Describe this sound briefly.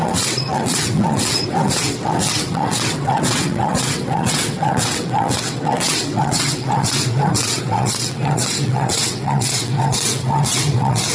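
Automatic PE zipper bag making machine running at about 120 bags a minute.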